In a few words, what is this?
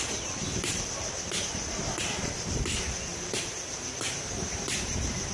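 knocks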